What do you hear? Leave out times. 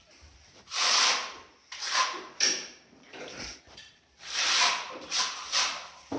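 A cloth or sponge rubbed in quick, irregular strokes over a rough plastered wall, wiping it down before tiling.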